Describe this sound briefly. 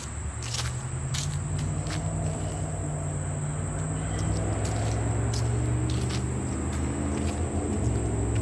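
Chorus of insects in summer woods, a steady high-pitched drone.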